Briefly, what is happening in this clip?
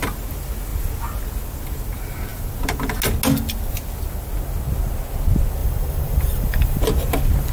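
Sharp metallic clicks and rattles from hands and tools working inside a small metal breaker panel.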